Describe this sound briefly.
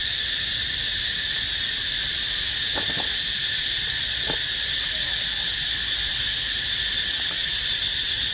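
Steady, high-pitched chorus of insects, several tones layered without a break, with a few faint brief sounds now and then.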